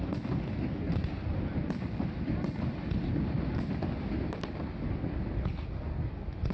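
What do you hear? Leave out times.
Aerial fireworks display.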